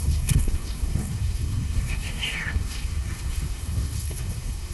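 A short high call from a turkey, two quick arching glides in pitch that fall away, about two seconds in. A sharp knock about half a second in, over a low rumbling noise.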